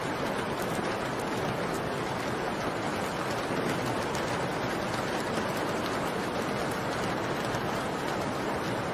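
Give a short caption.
Steady rain.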